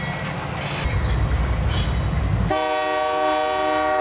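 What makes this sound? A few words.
train horn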